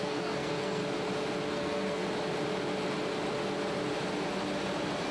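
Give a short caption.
HDPE pipe extrusion line machinery running: a steady, loud mechanical noise with a constant tone in it.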